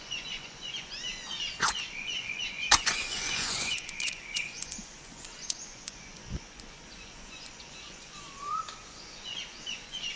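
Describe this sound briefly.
A match struck on a matchbox.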